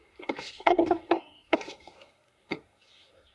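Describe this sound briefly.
Loose potting-soil mix being scooped and turned with a hand trowel in a plastic tub: rustling of crumbly soil falling and sliding, and scrapes and knocks of the trowel.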